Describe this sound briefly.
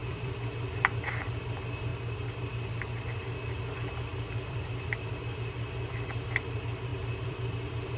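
Steady low mechanical hum, with a few faint, light clicks spread through it as the small metal drag washers and main gear of a fishing reel are handled.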